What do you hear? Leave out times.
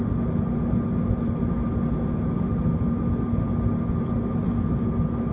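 Cabin noise inside a Bombardier CRJ-200 airliner on descent: steady rushing airflow and the drone of its two rear-mounted GE CF34 turbofans.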